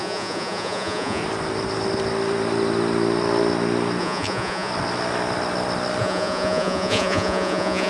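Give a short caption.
Electric Pitts Special RC biplane's AXI brushless motor and propeller running in flight: a steady hum of several tones whose pitch shifts a little.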